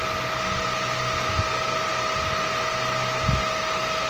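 Steady fan-like background hiss with a faint, even high whine, and two soft knocks, about one and a half seconds in and again about three and a half seconds in.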